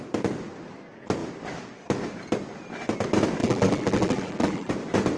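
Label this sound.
fireworks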